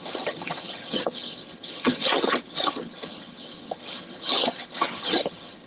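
Rough wooden boards being handled and fitted against a pine frame with gloved hands: a few short, quiet scrapes and rubs of wood on wood and glove on wood, the clearest about two and a half and four and a half seconds in.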